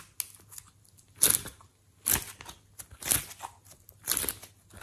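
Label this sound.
slime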